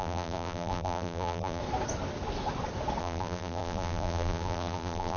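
Green parakeets feeding, with faint, irregular soft clicks and chitters, several a second.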